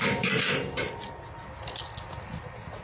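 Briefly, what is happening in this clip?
A recurve bow shot.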